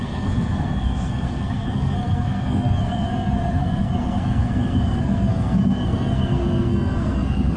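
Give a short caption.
Tram running, heard from inside the passenger cabin: a steady low rumble, with two high whines that slowly fall in pitch.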